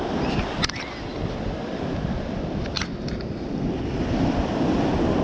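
Surf breaking and washing up the sand at the water's edge, with wind buffeting the microphone and a couple of short sharp clicks.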